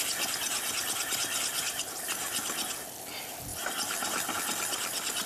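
Stirring of a starch-thickened cream in a pot, with the utensil scraping and clicking against the pot in a fast, even rhythm. There is a short pause about three seconds in.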